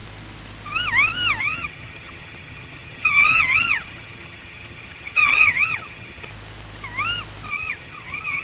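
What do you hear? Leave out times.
Kea, the New Zealand mountain parrot, calling.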